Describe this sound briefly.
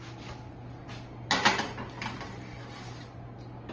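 Wall oven door opening with a clatter as the metal baking sheet goes onto the rack; a low steady hum follows.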